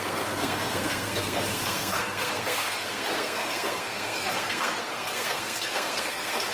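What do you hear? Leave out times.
Automatic switch assembly machines running: a dense, steady clatter of rapid clicks and knocks from their mechanisms, over a hiss and faint steady high whines.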